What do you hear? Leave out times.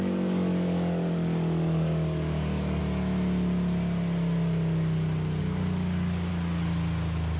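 Single-cylinder four-stroke Honda CRF450 engine in a TRX450 quad, running on a roller dyno. It runs steadily.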